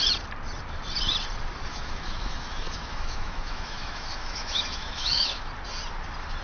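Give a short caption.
Small RC rock crawler driving over loose rocks: a thin steady electric whine from its motor and drivetrain, scattered clicks of tyres and chassis on stone, and a few short high squeaky chirps.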